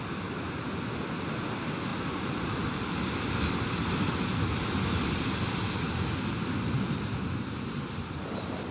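Surf washing against shoreline rocks, a steady rush of water with wind blowing on the microphone, a little louder around the middle.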